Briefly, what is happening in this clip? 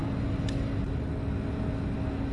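Tennis rally.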